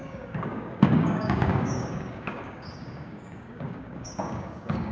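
Basketball game sounds: a ball bouncing on the court with sharp thuds, the loudest about a second in, and repeated short high-pitched sneaker squeaks.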